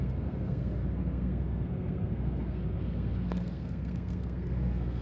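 Car cabin noise while driving: a steady engine hum and road rumble, with one brief click a little past halfway.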